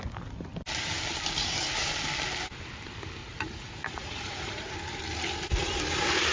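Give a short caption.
Chopped leafy greens sizzling while they are stirred with a wooden spoon in a cast-iron pot.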